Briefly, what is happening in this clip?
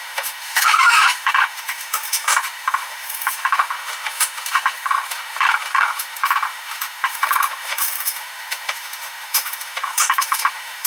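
Small clicks, scrapes and rattles of a screwdriver and wires being worked back through the motor housing of a Bunn G2 coffee grinder.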